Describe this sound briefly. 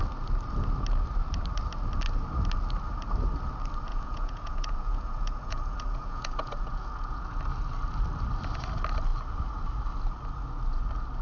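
Bicycle riding on a paved road, heard from a handlebar-mounted camera: wind buffeting the microphone and road noise, with a steady whine underneath and scattered rattling clicks from the bike over bumps.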